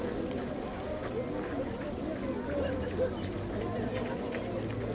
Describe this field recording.
A bench close to the fountain, bells on the background, joggers on the gravel